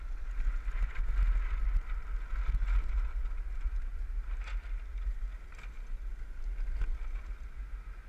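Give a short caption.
Wind buffeting the microphone of a land yacht sailing fast over hard beach sand, rumbling in surges, over a steady higher hum of the rolling wheels, with scattered clicks and rattles.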